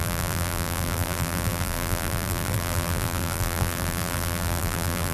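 Low steady electrical hum under faint background hiss, with a few very faint clicks.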